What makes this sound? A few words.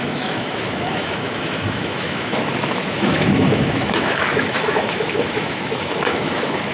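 ambience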